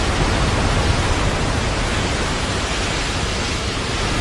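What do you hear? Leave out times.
Steady rushing noise of wind and waves at sea from a moving ship, the water churning and breaking along the hull, with a low rumble underneath and no distinct events.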